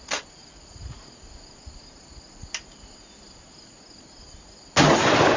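A Fed Arm SS12 single-shot break-action 12-gauge shotgun fires once about four and a half seconds in, the blast trailing off over about a second and a half. Before it, two small clicks come as the gun is closed and readied. A steady high insect buzz runs underneath.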